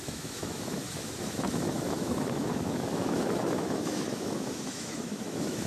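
Black Sea surf breaking and washing up a pebble beach, swelling louder about two seconds in, with wind buffeting the microphone.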